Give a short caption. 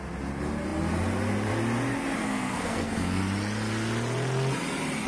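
Diesel truck engine pulling away close by, its pitch climbing several times in steps as it goes up through the gears, getting louder as it passes.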